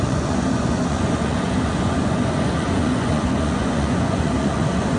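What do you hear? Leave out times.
Steady cabin noise inside an Embraer ERJ-145 in the climb: the rumble of its rear-mounted Rolls-Royce AE 3007 turbofans and the rushing air, with a low steady hum and a faint higher whine.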